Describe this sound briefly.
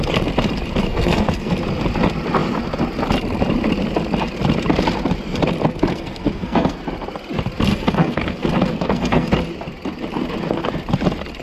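Mountain bike ridden over a rough, rocky trail: tyres crunching over dirt and rock, with the bike rattling and clattering over the bumps in a steady stream of small knocks.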